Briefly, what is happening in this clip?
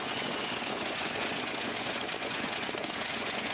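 Modified pulling tractor's big engine idling steadily.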